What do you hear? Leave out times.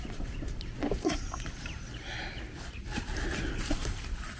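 Small clicks and knocks of a grease gun's hose coupler being handled and pushed onto a riding mower's wheel grease fitting.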